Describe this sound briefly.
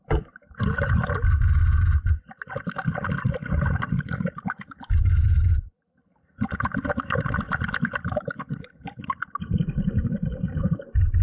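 Underwater noise on a gravel and rock pond bottom: rumbling, gurgling bursts of water movement and scraping of stones.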